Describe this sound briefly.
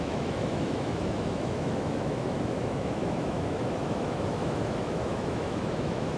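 Heavy surf breaking on a beach: a steady, continuous rush of waves with no single crash standing out.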